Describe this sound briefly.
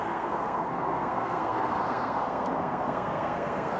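Air tanker engines at high power on the runway, heard in edited shots.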